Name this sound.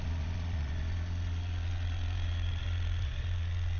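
motorcycle engine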